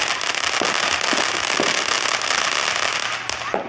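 Consumer fireworks crackling: a dense, rapid string of small pops from a fountain's crackling stars and aerial shells. About three and a half seconds in and again just before the end come several sharper bangs, and the crackle thins out.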